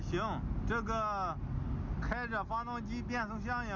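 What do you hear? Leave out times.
Used Ford Transit van driving at road speed, its engine and road noise heard from inside the cab as a steady low drone. The van runs without shaking, and the seller judges the engine and gearbox to be fine.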